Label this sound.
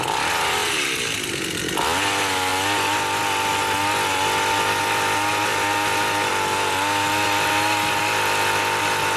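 ice auger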